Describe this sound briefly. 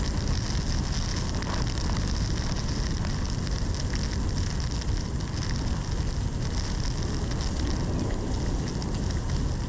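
Heavy wind-driven rain beating steadily on a car's windshield and body in a severe thunderstorm, with strong wind, heard from inside the car.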